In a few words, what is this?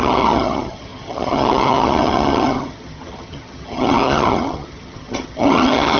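sewing machine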